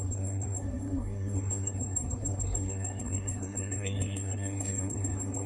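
Outdoor ambience: a high-pitched chirping in a fast, even pulse, about six a second, over a steady low hum, with a brief twittering call about three and a half seconds in.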